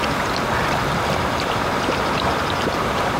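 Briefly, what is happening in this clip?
Dog lapping water from a cup: faint, irregular small lapping ticks over a quiet steady hiss.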